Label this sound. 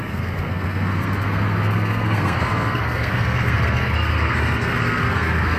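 road traffic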